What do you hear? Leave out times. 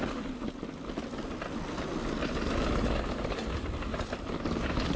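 Mountain bike riding fast downhill on a dirt and rock trail: constant wind rush and rumble on the mounted camera's microphone, with tyres rolling over dirt and the bike rattling and clicking over bumps.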